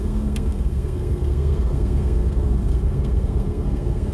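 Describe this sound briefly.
Car driving, heard from inside the cabin.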